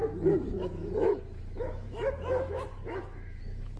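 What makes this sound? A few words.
dog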